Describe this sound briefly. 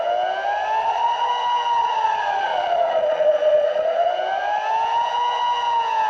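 Civil defense siren in Baar, Switzerland, sounding a continuous wail.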